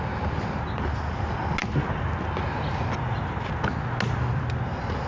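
Diagonal cutters snipping the staples in an old convertible top's stapled seam: two sharp snips about two and a half seconds apart, with a few fainter clicks.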